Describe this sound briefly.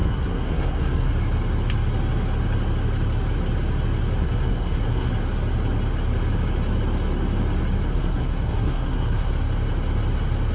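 Truck engine idling steadily: a deep, even low hum heard from inside the cab. A few faint clicks sound over it.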